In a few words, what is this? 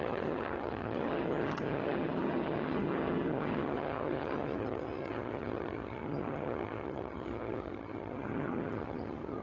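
aircraft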